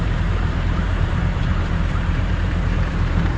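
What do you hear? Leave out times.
An engine running steadily at an even speed: a low, unchanging hum with a rough hiss above it.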